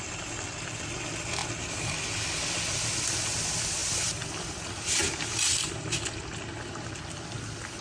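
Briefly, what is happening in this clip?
A wooden spoon stirring mantis shrimp in tomato sauce, with scattered clicks and knocks against the pan.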